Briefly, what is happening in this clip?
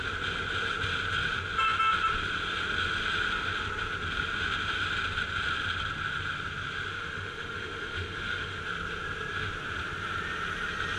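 Riding a KTM RC 200 through traffic: the motorcycle's single-cylinder engine runs steadily under wind noise.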